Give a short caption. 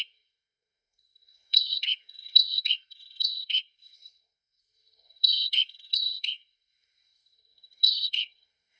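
A red-headed prenjak (a small songbird) calling.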